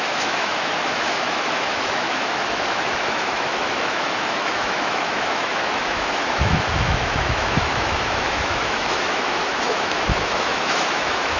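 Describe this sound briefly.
Mountain stream rushing over rocks: a steady rush of water.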